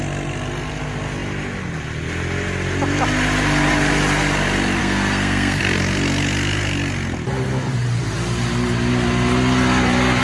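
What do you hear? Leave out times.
Honda 520 ATV's single-cylinder engine revving up and down under load as the quad spins through a mud hole, its tires churning and throwing mud and water.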